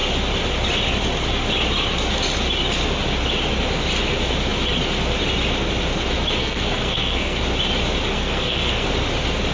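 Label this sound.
bird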